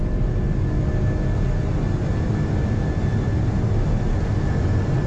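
Twin-engine airliner at takeoff power, heard from the flight deck as it rotates and lifts off: a loud, steady engine and airflow noise with a thin high whine running through it.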